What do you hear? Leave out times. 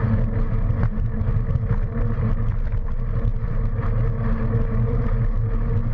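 Steady wind and road noise from riding along a road at a constant speed, with a constant hum running under it and no sudden sounds.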